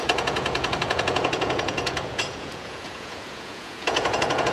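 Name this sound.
hydraulic breaker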